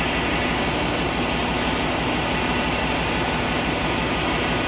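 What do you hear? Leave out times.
Steady drone of ship's engine-room machinery: a constant low hum with several steady tones.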